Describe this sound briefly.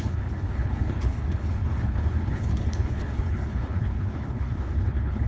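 Steady low rumble of a car heard from inside the cabin.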